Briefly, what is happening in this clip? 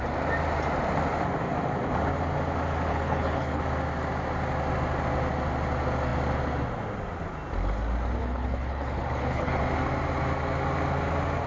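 Bulldozer's diesel engine running hard, its pitch rising and falling as it works.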